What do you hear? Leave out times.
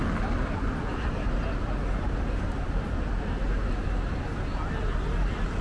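Busy street ambience: cars passing on a cobblestone road with a steady low traffic rumble and passers-by talking in the background.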